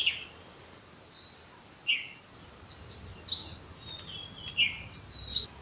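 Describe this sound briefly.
Yellow-billed babblers calling.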